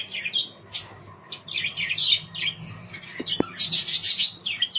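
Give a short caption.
A flock of budgerigars chattering: a dense stream of quick, high chirps and warbles that swells and ebbs.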